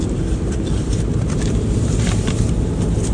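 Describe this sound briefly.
A small hand digging tool scraping and prying into crumbly red soil.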